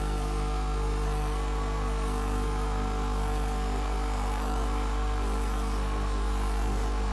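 Steady electrical mains hum at about 50 Hz with a buzzing stack of overtones, unchanging throughout, from the hall's sound system or recording feed.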